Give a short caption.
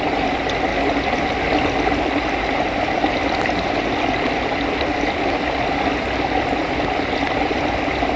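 Underwater hydrophone recording of an edible urchin (Echinus esculentus) grazing on a mussel.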